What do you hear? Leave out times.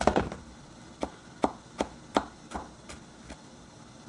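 Chef's knife chopping red chilies on a wooden cutting board.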